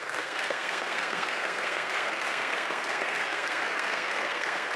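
Applause from a large seated audience. It breaks out at once and holds at a steady level.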